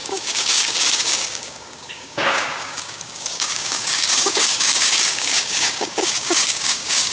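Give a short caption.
Hens scratching and pecking through dry fallen leaves, a crisp crackling rustle that comes in irregular bursts.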